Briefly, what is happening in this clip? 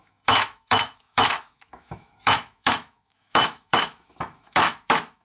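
A small hammer tapping repeatedly on the slotted frame parts of a model ship's hull skeleton, driving the interlocking joints home.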